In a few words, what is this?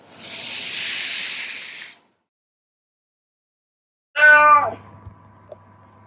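cat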